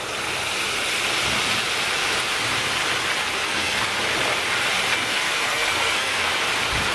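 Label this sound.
sizzling oil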